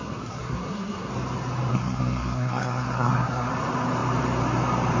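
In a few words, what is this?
vehicle engine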